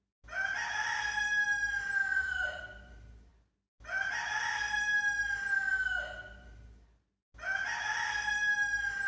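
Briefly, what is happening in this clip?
A rooster crowing.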